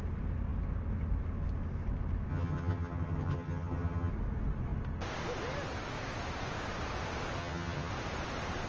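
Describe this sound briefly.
Steady low rumble of a vehicle in motion.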